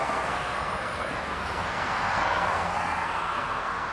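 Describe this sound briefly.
Road traffic on a dual carriageway: lorries and cars passing one after another, each pass a swell of tyre noise and diesel hum, about five in all.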